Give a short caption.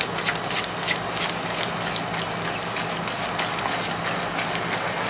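A fawn suckling on a baby-bottle nipple.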